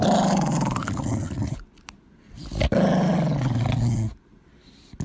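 Chihuahua growling in long, low grumbles: two of about a second and a half each, each sinking a little in pitch, with a third starting near the end.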